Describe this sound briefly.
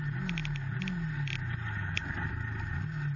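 Turbocharged Yamaha Multi Purpose snowmobile engine running under way, its revs rising and falling again and again as the throttle is opened and eased.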